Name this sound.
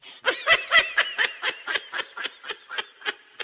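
laughter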